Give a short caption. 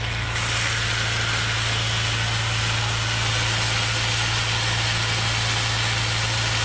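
Firefighting hose nozzle spraying a foam-solution stream onto a burning coal pile.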